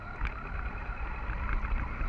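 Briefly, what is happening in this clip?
Onboard sound of an Axial Wraith RC crawler driving over gravel and rough dirt: electric motor and gear whine with steady high tones, with many sharp clicks and rattles from the wheels, stones and chassis.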